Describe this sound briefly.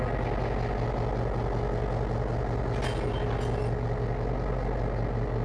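Diesel locomotive engine running steadily as the locomotive moves alongside the platform to couple onto its train.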